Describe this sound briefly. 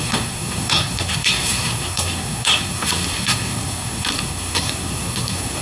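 Scattered light clicks and taps of a small screwdriver and fingers working on an open laptop's internals, about a dozen spread irregularly, over a steady low hum.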